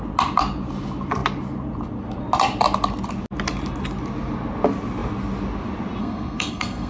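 Scattered plastic clicks and knocks as a plastic phone-holder grip, mini tripod, clip-on microphone and LED light are handled and fitted together, coming in small clusters, over a steady low hum.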